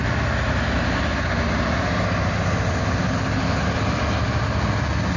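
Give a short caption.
Freightliner Class 66 diesel locomotive, with its EMD two-stroke V12 engine, passing at close range with a strong low engine note.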